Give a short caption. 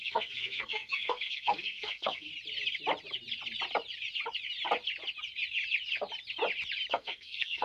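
A flock of Aseel chicks peeping in a dense, continuous high chorus.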